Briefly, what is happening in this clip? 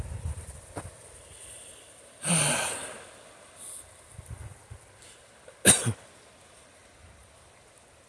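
A man's breath sounds close to the microphone.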